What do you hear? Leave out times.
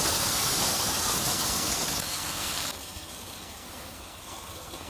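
Soybean thresher running with its single-cylinder diesel engine, a loud steady rush and rattle as dry soybean plants are fed in by hand and threshed.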